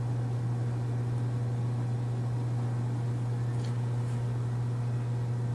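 A steady low hum over a faint hiss, with two faint clicks about four seconds in.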